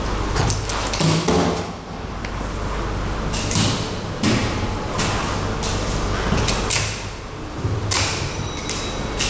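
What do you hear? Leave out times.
Inline skate wheels rolling on a hard, polished stone floor: a rolling rumble that swells and fades with each stride, broken by frequent sharp clacks of the skates on the floor.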